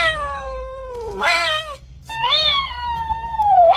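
A cat giving two long, drawn-out meows. The first bends up sharply near its end. The second slides slowly down and then swoops up.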